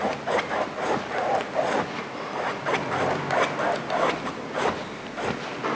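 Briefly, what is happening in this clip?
Paintbrush bristles rubbing across a stretched canvas in quick, short back-and-forth blending strokes.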